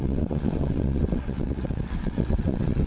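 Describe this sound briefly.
A vehicle travelling on a rough road: a steady, dense low rumble of engine and road noise.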